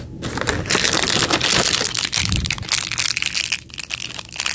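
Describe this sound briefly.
Small cardboard and foil toy packaging being handled and pulled open by hand.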